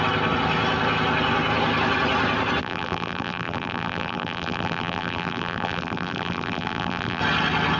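Fishing boat's inboard diesel engine running steadily with a deep, even hum.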